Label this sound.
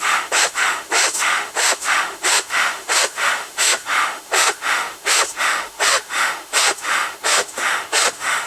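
bee smoker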